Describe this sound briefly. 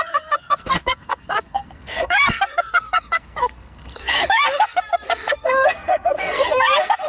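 A woman laughing hard, in long high-pitched fits of rapid pulses broken by short pauses.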